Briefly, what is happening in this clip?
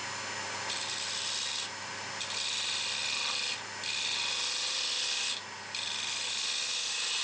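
A turning gouge cutting into a wooden blank spinning on a wood lathe, shaving it thinner: a steady cutting noise over the low hum of the lathe, broken by short gaps as the tool lifts off the wood.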